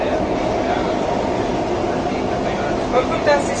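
Inside a Dubai Metro carriage, the train running with a steady hum. Near the end come a few short, louder sounds, the last of them the loudest.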